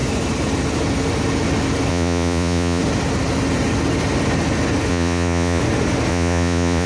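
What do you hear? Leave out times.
Tractor engine running steadily, driving a mini rice mill through its PTO shaft, with the mill running as rice pours out.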